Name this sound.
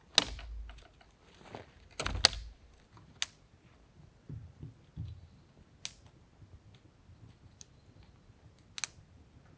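stick breaking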